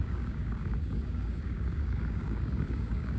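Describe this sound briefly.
Steady, loud rumble of a motorcycle riding at speed: wind buffeting the phone's microphone, with the bike's running noise underneath.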